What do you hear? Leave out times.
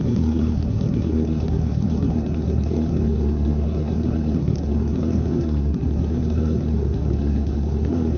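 Triumph Trident 660's inline three-cylinder engine, breathing through a full aftermarket exhaust system, cold-started.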